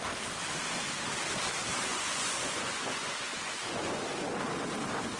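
Strong storm wind buffeting the microphone with a steady low rumble, over rough sea waves washing and splashing against a rocky breakwater.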